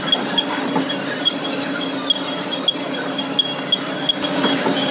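Supermarket checkout barcode scanner beeping as a cashier scans items one by one: about a dozen short, high beeps in quick, uneven succession.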